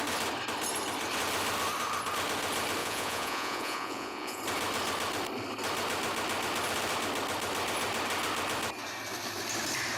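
Sustained automatic gunfire, loud and unbroken, easing off briefly about nine seconds in before picking up again.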